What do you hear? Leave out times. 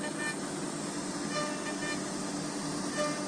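MultiCam CNC router spindle running with a dovetail bit, cutting dovetail joints into panel stock.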